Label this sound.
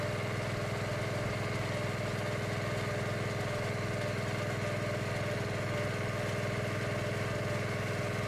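engine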